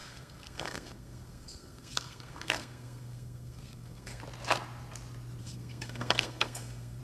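Paper pages of a spiral-bound sketchbook being turned by hand: scattered short rustles and flicks of paper, over a steady low hum.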